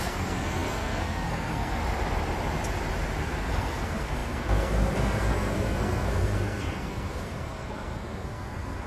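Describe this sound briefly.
City road traffic noise: vehicles passing on a street.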